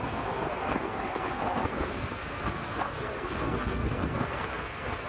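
Wind buffeting the microphone: a steady, loud rush of noise.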